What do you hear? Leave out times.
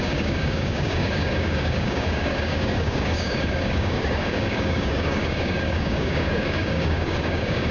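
Freight train of oil tank cars rolling past the crossing close by, a steady loud rumble and rattle of wheels on rail with occasional sharp clanks.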